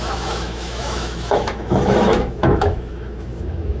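Noble Collection wand box being slid out of its cardboard sleeve: soft papery rubbing, with a light tap about one and a half seconds in and a louder knock of the box against the table a second later.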